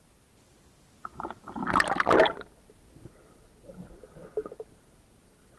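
River water splashing and churning as the swimmer dives under, loudest for about a second, then softer muffled bubbling and gurgling heard underwater, in two short spells.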